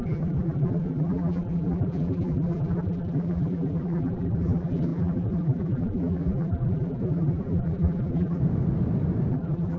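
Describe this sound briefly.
Steady low roar of a jet airliner's cabin in flight, with a few faint clicks and taps on top.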